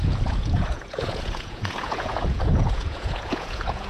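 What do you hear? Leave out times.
Shallow floodwater rushing and splashing through a fine mesh fishing net held across the current.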